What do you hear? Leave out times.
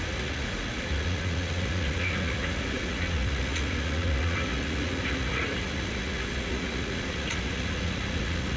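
Caterpillar 345C UHD demolition excavator's diesel engine running steadily, heard from inside the cab.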